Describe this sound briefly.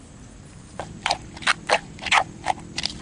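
Metal spoon clicking and scraping against a stone mortar while stirring a wet paste of chopped chilies and tomato.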